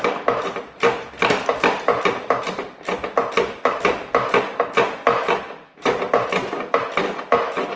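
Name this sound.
ratchet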